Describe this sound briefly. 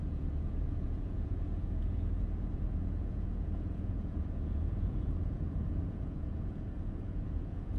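Car engine and tyre road noise heard from inside the moving car: a steady low rumble.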